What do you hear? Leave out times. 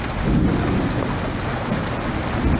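Steady rain falling, an even hiss.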